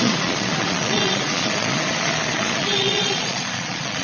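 Road traffic noise heard from a moving two-wheeler: a steady rush of engines, tyres and wind, with brief horn toots about a second in and again around three seconds in.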